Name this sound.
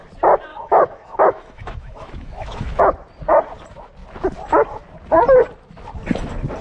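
dog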